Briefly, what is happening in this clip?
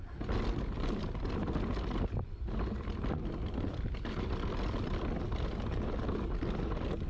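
Propain Tyee CF full-suspension mountain bike ridden fast down a rooty dirt singletrack: knobby tyres rolling over dirt and roots, with a constant clatter of knocks from the bike over the bumps and a heavy rumble of wind on the camera microphone.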